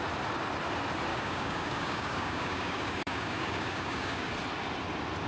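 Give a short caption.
Electric locomotive-hauled freight train passing close by.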